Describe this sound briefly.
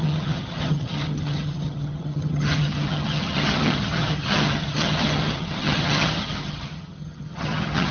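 Storm wind gusting hard with rain, buffeting the microphone with a low rumble.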